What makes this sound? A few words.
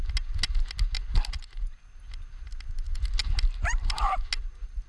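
dog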